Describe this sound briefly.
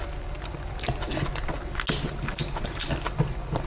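Close-miked chewing and wet mouth sounds of a person eating rice and egg curry by hand, with frequent small clicks and smacks.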